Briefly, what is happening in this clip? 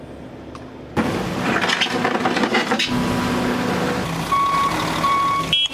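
Heavy construction machinery working.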